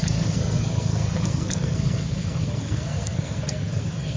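Low rumble of a motor vehicle's engine fading away, with a few faint high ticks.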